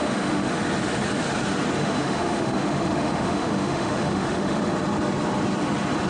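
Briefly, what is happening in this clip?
Snack pellet extrusion line machinery running: a loud, steady mechanical drone with a thin, high, constant whine over it.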